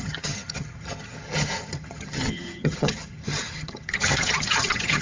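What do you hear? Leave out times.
Live snakehead fish shifting and flapping in shallow water in a foam box.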